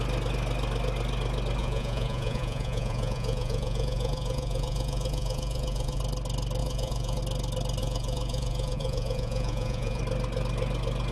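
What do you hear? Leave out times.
Waukesha engine of an old International fire truck idling steadily, with a constant high-pitched whine over the engine note.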